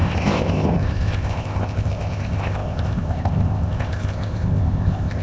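A swimmer splashing at the water's surface, arm strokes churning the water, over a steady low rumble.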